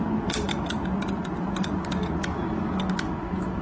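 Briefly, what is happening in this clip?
Irregular small clicks and taps of a mobile phone being handled and pushed into the side slots of its belt-buckle holder.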